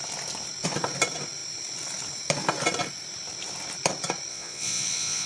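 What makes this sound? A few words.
ladle and pot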